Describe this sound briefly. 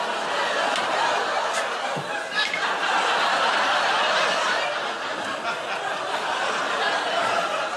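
Studio audience laughing.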